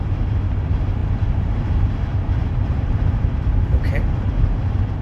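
Steady low rumble of outdoor background noise with a fainter hiss above it, even in level throughout, with one brief faint higher sound near the end.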